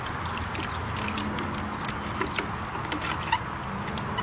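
A hand squishing and stirring wet soil in a plastic bucket: a steady sloshing with many small, irregular wet clicks.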